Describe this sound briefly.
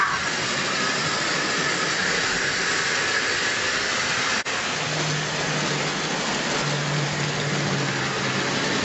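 Model railway locomotive, a Drummond M7 tank engine model hauling a mixed freight, running on the layout: a steady whir of its electric motor and wheels on the track.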